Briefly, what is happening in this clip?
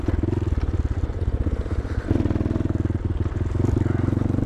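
GPX Moto FSE 250 dirt bike's 250cc engine running under changing throttle while being ridden, with a few sharp clatters from the bike over rough ground.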